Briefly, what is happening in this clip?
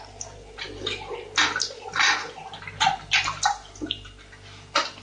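American pit bull terrier eating soft food from a stainless steel bowl: faint, irregular short wet chewing and clicking sounds.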